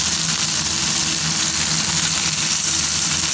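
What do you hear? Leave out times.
Spice-coated fish pieces shallow-frying in oil in a pan: a steady sizzle with a few small pops.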